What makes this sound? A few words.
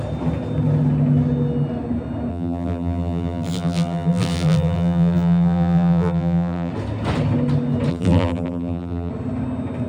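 electric bus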